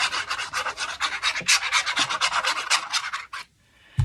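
Rapid rubbing strokes against paper, several a second, stopping about three and a half seconds in. A soft thump follows near the end.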